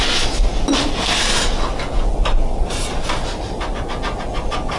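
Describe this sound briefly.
Handling noises from working on a portable generator: knocks, clinks and rubbing of metal and plastic as its frame is gripped, its fuel cap is turned and a plastic fuel can is handled.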